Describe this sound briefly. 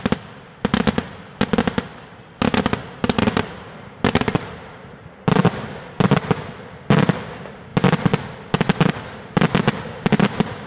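Daylight fireworks.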